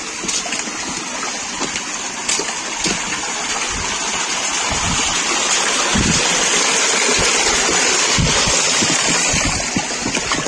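Small forest creek trickling and splashing over rocks and a little cascade, swelling louder in the middle and fading again toward the end. A few low thumps come through near the louder part.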